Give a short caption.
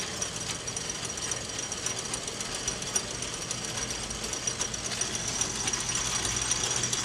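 Old mechanical fuel pump dispensing: a steady motor hum and whine with fast, fine clicking from its rolling-number counter as it turns.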